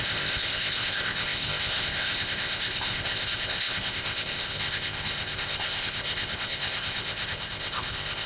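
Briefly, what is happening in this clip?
SB7 spirit box sweeping through radio stations: a steady hiss of choppy radio static.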